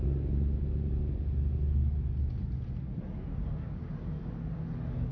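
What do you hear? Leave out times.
Street traffic, with a motor vehicle's engine running close by.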